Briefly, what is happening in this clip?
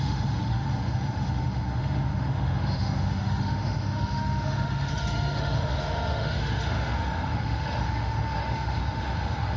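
Tanks driving past on a dirt arena track: a steady low engine rumble, with a wavering whine and squeal from the running gear and tracks.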